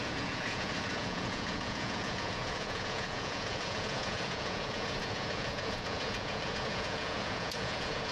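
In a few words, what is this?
steam whistle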